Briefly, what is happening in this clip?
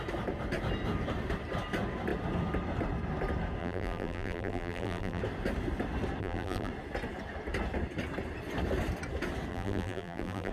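Canadian National 89's steam whistle sounding a chord of several notes for a grade crossing: one blast ends, a short break follows.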